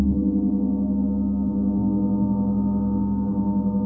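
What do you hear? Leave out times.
Planetary gongs ringing in a sustained drone of many overlapping tones, with a slow pulsing shimmer and the mix of tones shifting gradually.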